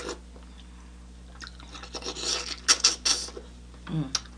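Close-miked wet eating sounds: lips sucking and smacking on sauce-coated shrimp, in clusters of short wet clicks, the busiest in the middle. A short low hum comes near the end.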